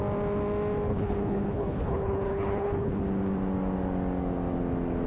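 Motorcycle engine pulling at steady revs while under way, with heavy wind and road rush over the microphone. The engine note holds level, changes slightly twice, then eases a little lower in the second half.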